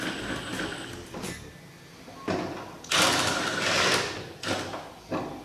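A Milwaukee FUEL cordless power driver runs the caster-wheel mounting bolts into a steel tool chest in several short runs, its motor whining between bursts of loud driving noise.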